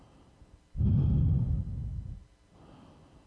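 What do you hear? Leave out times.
Heavy, rhythmic breathing close to the microphone.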